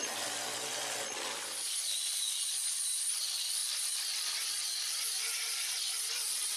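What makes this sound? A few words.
angle grinder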